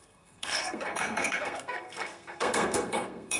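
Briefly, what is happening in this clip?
G704 mill-drill running with a drill bit cutting into a steel plate.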